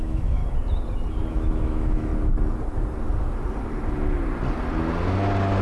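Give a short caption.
Peugeot 206 with an aftermarket Magnaflow exhaust coming closer, its engine note falling as it slows.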